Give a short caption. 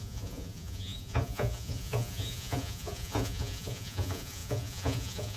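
Butter and minced garlic sizzling in a stainless steel frying pan.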